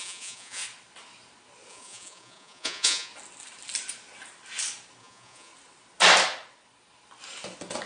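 Knife blade drawn against a metal sharpener in a handful of short scraping strokes, with one loud swish about five and a half seconds in. Near the end the knife starts slicing through the packing tape on a cardboard box.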